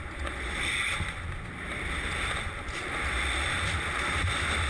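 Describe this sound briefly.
Skis hissing through deep powder snow, swelling and fading with each turn.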